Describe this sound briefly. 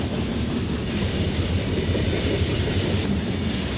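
HO scale model freight cars rolling past on the track: a steady rumble of small metal wheels, with scattered light clicks over the rail joints.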